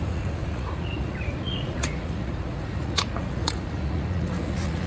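Eating sounds: chewing, with three sharp clicks about two, three and three and a half seconds in. Under them runs a steady low hum, and a few faint bird chirps come about a second in.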